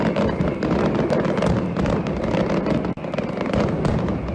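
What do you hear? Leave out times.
Aerial fireworks display.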